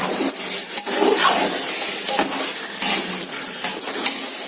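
A metal spoon stirring chunks of chicken in thick curd and masala in a metal pot: wet scraping and squelching, with scattered clinks of the spoon against the pot.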